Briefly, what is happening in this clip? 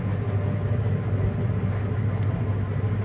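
A steady low hum, with faint crinkles and small clicks as a small paper pouch of ear tips is handled and put down and a USB charging cable is picked up.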